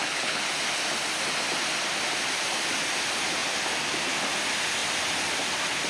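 Water rushing and splashing steadily where it pours out of the lower end of a large Archimedean screw into a stream bed.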